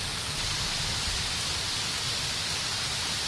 Gerard Nerval, Chimery
sonet ostatni : Złote wersy (Vers dorés)
przekład Anka Krzemińska [Anna Sileks]
Ach cóż! Wszystko jest wrażliwe!
Pitagoras
Człowieku ! Wolnomyślicielu ! - sądzisz, żeś jeden myślący
W świecie tym, gdzie życie w każdej rzeczy lśniące :
Od sił coś opanował twa wolność zależny
Lecz Wszechświat twoje znawstwa głucho sponiewierzy.
Szanuj w bestii jej siłę działająca :
W każdym kwiecie jest dusza w Naturze wschodząca ;
W metalu jest ukryta miłości misteria :
Wszystko jest wrażliwe ! I mocy z bytu twego pełne !
Strzeż się w ślepym murze szpiegującego wzroku :
Przy każdej materii słowo krąży boku ...
Nie wymuszaj jej służby obojętnym celom !
Często w mrocznym bycie Bóg ukryty mieszka ;
I jak narodzone oko pokryte jest rzęsami
W łupinie czysty duch wzrasta wzmocnionej kamieniami !
Vers dorés
Homme ! libre penseur - te crois-tu seul pensant
Dans ce monde où la vie éclate en toute chose :
Des forces que tu tiens ta liberté dispose